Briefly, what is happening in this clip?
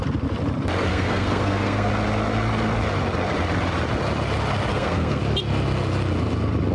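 Motorcycle engine running at a steady road speed, heard with wind buffeting the helmet mic.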